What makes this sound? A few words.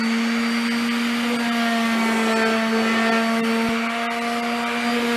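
orbital sander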